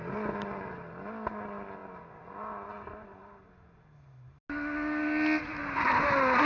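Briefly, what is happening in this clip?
Rally cars passing one after another at speed, engines revving high and dropping through gear changes as each goes by; about four passes, loud as each car reaches the spot, with sudden breaks between some of them.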